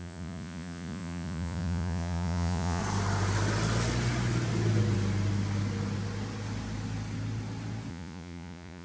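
A car driving past on the road: engine hum and tyre noise swell to a peak around the middle and fade away near the end.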